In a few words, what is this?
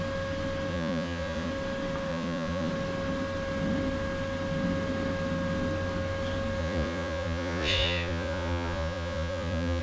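hum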